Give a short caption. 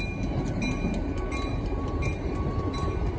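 EMD SD40-2 diesel locomotive passing close by.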